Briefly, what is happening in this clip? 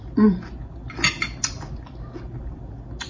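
Close-miked chewing and wet mouth smacking while eating fried fish balls with salad, with many sharp clicks and small crunches.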